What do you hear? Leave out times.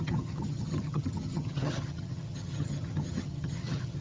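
Pilot S20 0.5 mm mechanical pencil writing on lined paper: faint scratching of the lead in many short strokes, over a low steady hum.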